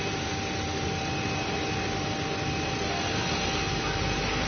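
Richpeace automatic single-head template machine running, its gantry head working over green plastic template sheet: a steady mechanical hum with a constant thin whine.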